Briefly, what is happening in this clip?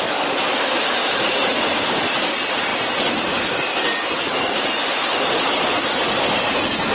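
Norfolk Southern intermodal freight cars loaded with containers and trailers rolling past, a loud steady rumble with wheels clicking over the rail joints.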